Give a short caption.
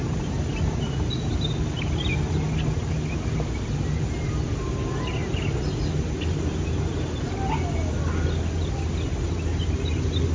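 Steady low rumble of a distant twin-engine jet airliner on final approach, with scattered short bird chirps.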